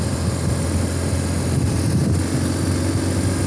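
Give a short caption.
Vehicle driving: engine and road noise as an uneven low rumble.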